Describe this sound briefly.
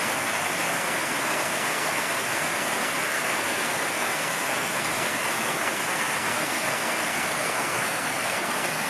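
Water from a small rocky waterfall cascading down over boulders into a stream pool, a steady rushing.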